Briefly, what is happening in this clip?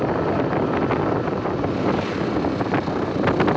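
Steady road and engine noise of a moving vehicle heard from inside, with wind rushing past the open window.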